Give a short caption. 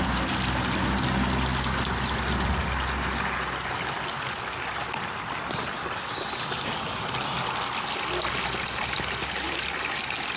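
Outdoor garden ambience: a steady noisy hiss.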